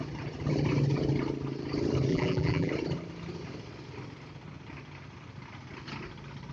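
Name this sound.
truck engine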